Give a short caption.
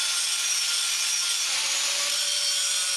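Handheld angle grinder grinding a V-groove into the edge of a steel harvester chain bar, weld preparation for joining two bars.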